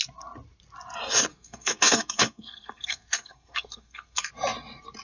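A person slurping and chewing noodles in black bean sauce, with two louder slurps about one and two seconds in, followed by a run of short wet mouth smacks.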